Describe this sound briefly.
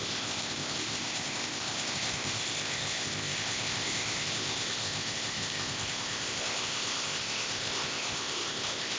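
Märklin H0 model trains rolling over pressed-steel M-track: a steady, dense rattling of metal wheels on metal rails and roadbed, swelling and easing a little as trains pass.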